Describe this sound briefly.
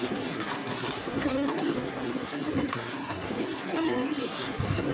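Domestic pigeons cooing in a low, wavering murmur, with short high chirps over it.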